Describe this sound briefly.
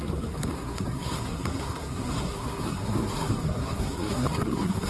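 Loud, gusty wind buffeting on the microphone of a handlebar-mounted GoPro camera on a moving bicycle, with the rumble of the bike rolling over the road beneath it.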